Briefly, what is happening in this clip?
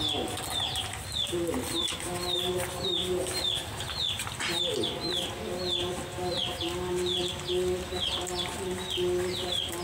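Farmyard chickens.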